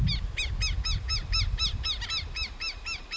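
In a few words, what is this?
southern lapwing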